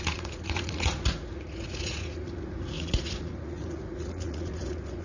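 Crisp fried puris crushed and crumbled by hand. There is a quick run of sharp crunches and crackles in the first second and a half, then softer rustling and crumbling as the pieces fall.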